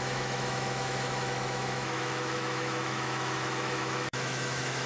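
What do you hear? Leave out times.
Steady drone of concrete batch plant machinery.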